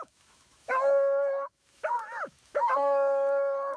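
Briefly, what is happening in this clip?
Hound baying.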